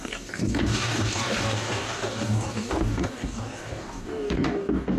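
Dirty water poured from a plastic tub into a stainless steel kitchen sink, rushing and splashing for a few seconds, followed by a few sharp knocks about four seconds in.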